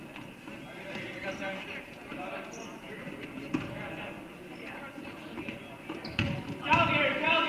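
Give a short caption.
A basketball bouncing on a hardwood gym floor during play, heard as irregular thuds, with scattered voices of players and spectators around it.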